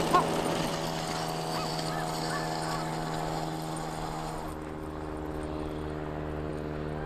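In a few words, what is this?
sled dog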